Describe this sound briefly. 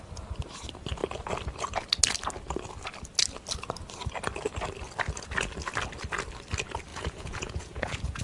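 Close-miked wet chewing and slurping of wide glass noodles, with a dense run of sticky smacking clicks throughout.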